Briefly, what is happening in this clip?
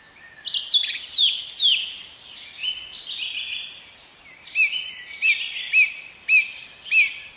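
Birdsong from several birds.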